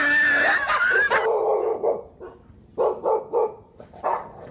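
A dog lets out a long high yelp, then barks in a quick run of about five short barks in the second half, alarmed by a stuffed tiger toy dangled in front of it.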